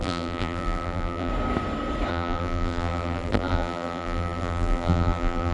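Steady low mechanical rumble with a faint, steady high hum over it, and one sharp click about three and a half seconds in.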